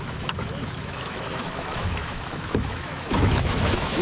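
Wind rumbling steadily on the microphone, then about three seconds in a loud rush of splashing as a large hooked valentón catfish thrashes at the side of the boat while it is being gaffed.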